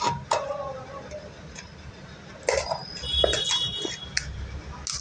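A kitchen knife stabbing and cutting through the paper seal on top of a plastic peanut butter jar, then tearing it away: a series of sharp scratchy scrapes and clicks. A brief high squeal sounds about three and a half seconds in.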